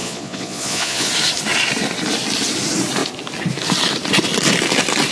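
Soft protective wrap over an iMac's screen rustling as it is handled and pulled about, with a couple of louder, sharper crinkles near the end.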